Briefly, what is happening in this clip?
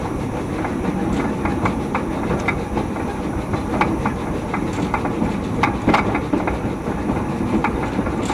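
A 2 ft narrow gauge train running along the track: a steady rumble with frequent, irregular sharp clicks from the wheels and rails.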